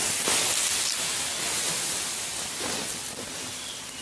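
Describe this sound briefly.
Water poured onto the hot ashes and embers of a campfire, splashing and hissing as it turns to steam, putting the fire out.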